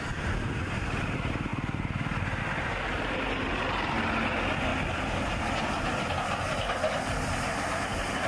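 Farm tractor towing a trailer passing close by, its engine running, over a steady rumble of wind on the microphone while riding.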